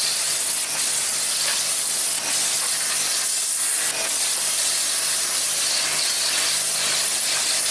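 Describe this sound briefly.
Jet of an on-board electric pressure washer (The Road Wave) hissing steadily as it sprays, with a steady low hum underneath.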